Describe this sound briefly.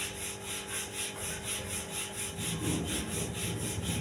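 Wooden rolling pin rolling out roti dough on a floured countertop.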